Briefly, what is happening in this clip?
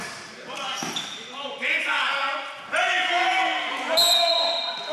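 Basketball dribbled and bouncing on a gym floor, a run of short sharp bounces, with players' voices calling out over it.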